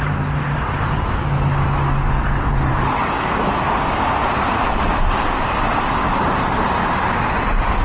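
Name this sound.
ambient noise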